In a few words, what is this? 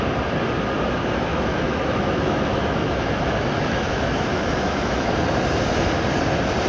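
train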